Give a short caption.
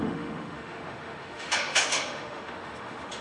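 Steady outdoor background noise with scattered sharp clicks and knocks.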